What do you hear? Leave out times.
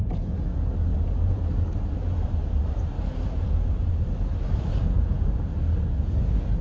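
Car driving slowly along a paved road, heard from inside the cabin: a steady low rumble of engine and tyre noise.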